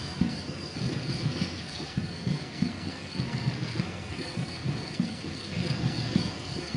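Many runners' shoes striking an asphalt path, an irregular patter of footfalls as a pack jogs past. A faint high chirp pulses steadily, about three times a second, over it.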